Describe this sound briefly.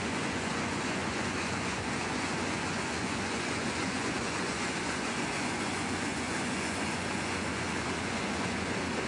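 Freight train wagons rolling past: a steady, loud noise of steel wheels running on the rails.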